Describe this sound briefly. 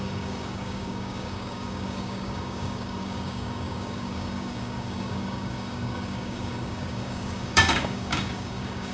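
Steady mechanical hum of a kitchen appliance.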